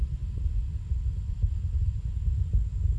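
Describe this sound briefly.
Distant, low, irregular rumble with crackle from the Space Shuttle's ascent: its two solid rocket boosters and three main engines firing at full thrust.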